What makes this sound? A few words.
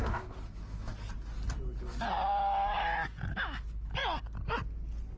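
animal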